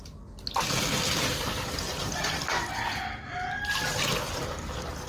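Rice-washing water poured and splashing from a plastic cup into a steel basin, with a sharp knock a little past two seconds in. A rooster crows over the splashing.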